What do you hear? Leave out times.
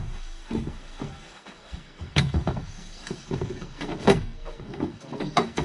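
Irregular knocks, clacks and footfalls on a wooden deck as camping gear is carried into a tent and a folding chair is unfolded and set down.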